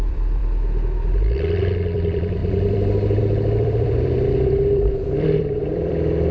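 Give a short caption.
Jaguar F-Type R's supercharged V8 heard right at its twin tailpipes while driving.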